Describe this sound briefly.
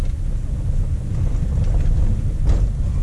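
Car's engine and tyres rumbling steadily, heard from inside the cabin while driving slowly over a rough, unpaved road.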